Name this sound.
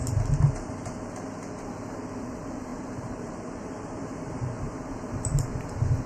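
computer keyboard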